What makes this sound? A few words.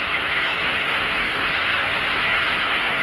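spatula and pot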